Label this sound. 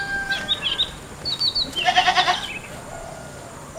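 goat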